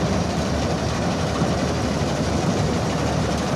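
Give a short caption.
Tractor-mounted maize harvester running steadily while cutting and threshing standing maize: continuous engine and machinery noise that holds at an even level.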